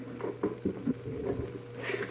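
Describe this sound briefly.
Close handling noise of a phone and its USB cable being worked by hand: scattered clicks and knocks.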